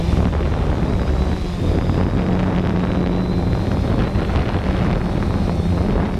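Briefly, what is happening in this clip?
Quadcopter drone's motors and propellers buzzing steadily in flight, the pitch drifting up and down as it manoeuvres, with wind rushing over the microphone.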